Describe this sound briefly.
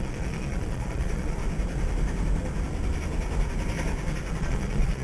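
A steam-hauled passenger train heard from inside a carriage, running steadily at speed: a continuous low rumble of wheels on the rails and carriage noise.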